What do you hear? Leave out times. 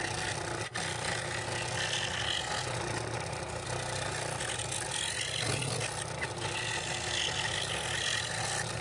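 Scroll saw running with a fine #3 blade cutting through a wooden board.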